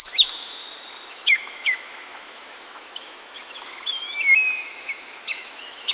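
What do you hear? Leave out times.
Forest ambience: assorted birds calling with short, sharp whistles and chirps over a steady high-pitched insect drone.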